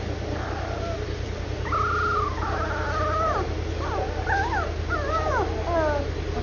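Two-week-old Labrador retriever puppies whining and whimpering: a string of short, high, rising-and-falling cries from about two seconds in until about six seconds, over a steady low hum.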